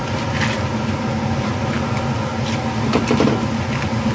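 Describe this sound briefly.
Leafy greens rustling as a hand pushes them down into a steel pot of water on a gas stove.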